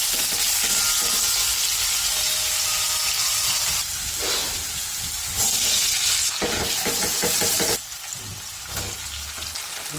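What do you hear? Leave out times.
Hot oil in a kadhai sizzling as food is fried and stirred with a spatula.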